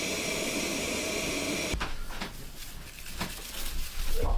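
Canister gas stove burner hissing steadily, then cutting off abruptly about two seconds in as it is shut down. After it, small clicks, knocks and rustles of hot chocolate powder being tipped from a sachet into a wooden cup.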